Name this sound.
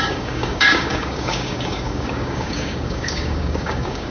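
cooking pot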